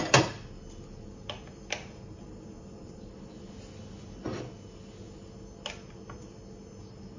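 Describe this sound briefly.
Kitchenware clacks and knocks as wooden chopsticks work noodles in an electric cooking pot and a ceramic bowl is moved on the counter.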